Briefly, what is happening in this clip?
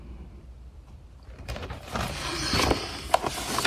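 Paper rustling as the pages of a large picture book are turned and handled.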